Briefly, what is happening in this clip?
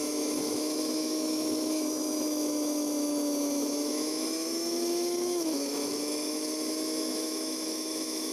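1973 BMW R75/5's air-cooled boxer-twin engine running at cruising speed, a steady droning whine whose pitch slowly eases down.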